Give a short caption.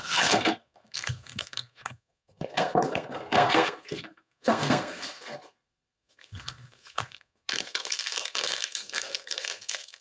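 Foil trading-card packs and a cardboard hanger box being torn open by hand, with the foil wrappers crinkling. The tearing comes in several bursts separated by short pauses.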